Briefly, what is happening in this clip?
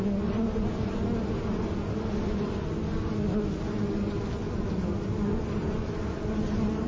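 Many honeybees flying in and out of a hive entrance, their wings making a steady, continuous buzzing hum.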